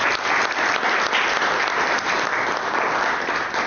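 Audience applauding, a dense clapping that begins to die away at the very end.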